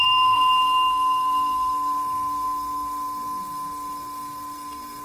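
A small bowl bell, struck once with a stick, ringing on in one clear, pure tone that fades slowly; its higher overtones die away within the first two or three seconds.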